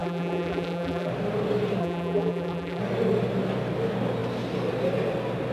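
Steady low hum with general room noise and faint, indistinct voices in the background.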